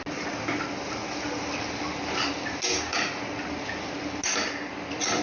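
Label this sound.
ladle and pot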